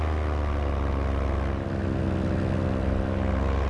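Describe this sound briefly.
Paramotor engine and propeller running steadily in flight, heard close up from the pilot's own frame.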